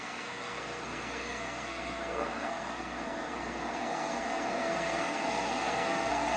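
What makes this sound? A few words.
road roller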